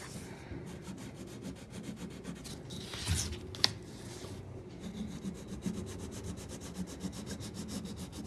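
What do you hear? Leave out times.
Colouring strokes rubbing on paper: faint, fast, even back-and-forth shading.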